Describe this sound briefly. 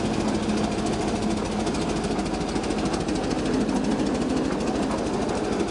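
A vehicle engine running steadily with a rapid, even knocking rattle.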